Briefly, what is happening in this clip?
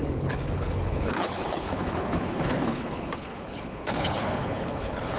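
Sport-bike engine running steadily.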